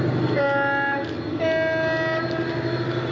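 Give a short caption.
A model HST's Loksound 4 sound decoder plays a Paxman Valenta engine sound through EM2 speakers, running steadily.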